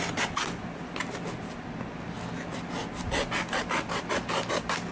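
A hobby knife blade scraping and slicing along the sealed edge of a small cardboard box: a few quick strokes at the start, then a run of short rasping strokes, about five a second, over the last two seconds.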